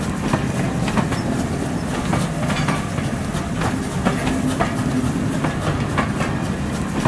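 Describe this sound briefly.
Passenger train passing at speed.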